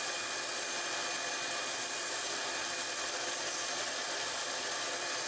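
320-grit sandpaper held by hand against a dyed wooden bowl spinning on a King KWL-813VS variable-speed wood lathe: a steady sanding hiss over the running lathe, sanding back a water-based dye coat.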